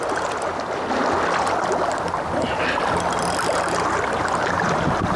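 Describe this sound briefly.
Water lapping and sloshing with wind on the microphone: a steady hiss broken by small irregular splashes and clicks.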